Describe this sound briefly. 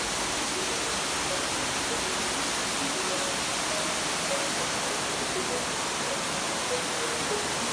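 Underground waterfall in a cave, water rushing in a steady, loud hiss.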